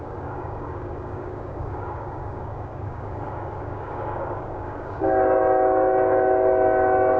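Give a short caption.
Locomotive air horn sounding the grade-crossing signal: two long blasts, a short one and a final long one, each a chord of several steady tones. Under it is a low, steady rumble.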